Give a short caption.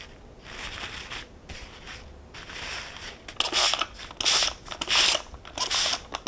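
Cooking-prep handling sounds.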